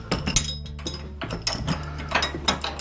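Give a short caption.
Hand socket ratchet clicking in quick runs as a bracket bolt is run in and snugged through the truck's tow-hook opening.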